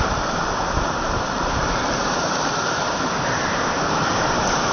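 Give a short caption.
Wind rushing and buffeting over a phone microphone, with the steady wash of the sea below.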